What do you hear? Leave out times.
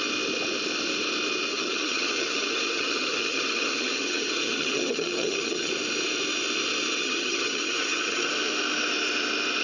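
Vortex Tornado 4-inch venturi dredge working, heard underwater at its suction hose: a constant rushing hiss with a steady hum as the hose draws in water and black iron sand (magnetite).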